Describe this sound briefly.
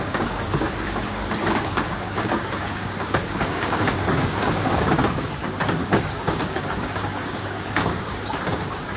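Water dripping and trickling off a rock ledge into a shallow pond below: a dense, uneven run of small splashes over a steady wash of falling water.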